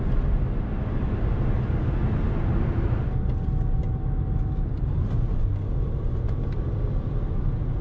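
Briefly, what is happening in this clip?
2007 Ford Fusion's 1.4-litre 16-valve inline-four petrol engine running under way, with road noise.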